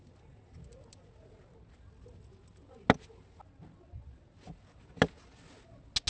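Small metal clicks and taps as a rusty small DC motor is pried apart with a screwdriver and its parts handled, with two sharp clicks in the middle. Near the end comes a quick run of about a dozen sharp ticks.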